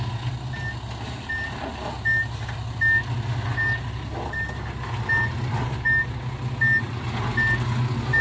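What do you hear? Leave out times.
Diesel dump truck engine running while the truck backs up.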